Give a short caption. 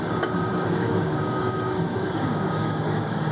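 Haul truck's diesel engine running steadily, heard from inside the cab.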